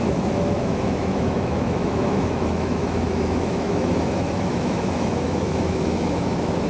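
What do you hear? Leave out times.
Compact street sweeper running steadily: a continuous mechanical drone from its engine and sweeping gear, with a steady whine running through it.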